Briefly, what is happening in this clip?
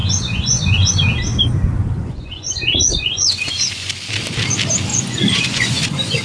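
Birds chirping outdoors, with scattered light clicks and rustle.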